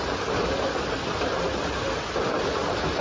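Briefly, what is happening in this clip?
Steady rain falling on a lake's surface and on the willows and grass around it: an even hiss of countless drops with fine close ticks, unchanging throughout.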